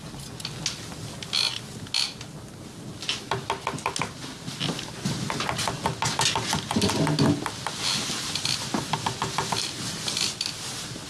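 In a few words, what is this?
handling noises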